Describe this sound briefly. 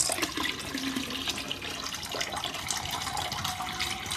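Water pouring and splashing as a bowl of soaking water is emptied into a sink.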